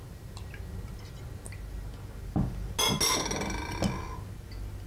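Metal spoon clinking twice against a ceramic bowl about three seconds in, just after a soft knock; the clinks ring briefly.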